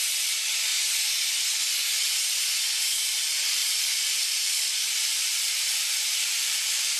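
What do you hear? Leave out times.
Gas torch flame hissing steadily while it heats a flat steel bar held in a vise.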